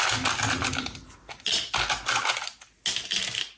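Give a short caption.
Match-shaped prompt sticks rattling and clicking in a cardboard matchbox-style box as it is slid open and handled.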